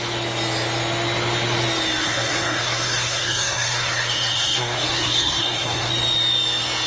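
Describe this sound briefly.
Homemade table saw (a circular saw mounted under a phenolic-board table) running and ripping phenolic plywood, its pitch dipping and wavering as the board is fed through.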